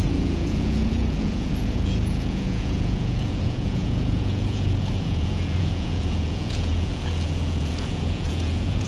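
Low, steady rumble of a vehicle engine running close by, over general street noise. The sound cuts out for an instant near the end.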